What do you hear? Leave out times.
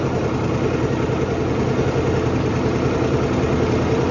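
Campagna T-Rex three-wheeler with its motorcycle engine driving off ahead of a following car, its engine note rising and falling under the road and wind noise.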